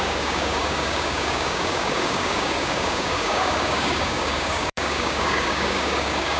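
Steady rushing background noise with a low hum underneath, broken by a split-second dropout about three-quarters of the way through.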